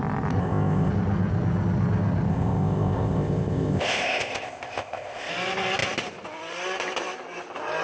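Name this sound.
race car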